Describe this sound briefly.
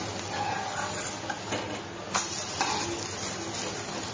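Egg omelette frying and sizzling in oil in a nonstick pan, with a steady high hiss. A metal spatula scrapes and knocks against the pan a few times as it works the omelette.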